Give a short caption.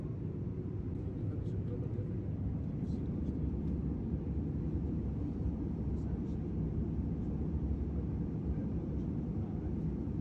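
Steady low drone of a jet airliner's cabin in flight, engine and airflow noise holding an even level throughout.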